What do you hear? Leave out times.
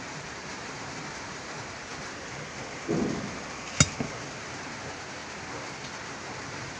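Steady hiss of background noise.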